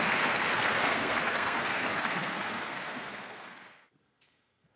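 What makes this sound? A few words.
applause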